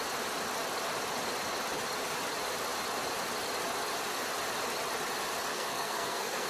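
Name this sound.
combine harvester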